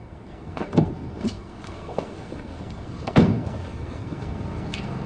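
A few knocks and thuds from a car's doors and boot being handled, over a faint steady outdoor hum; the loudest thud comes about three and a half seconds in.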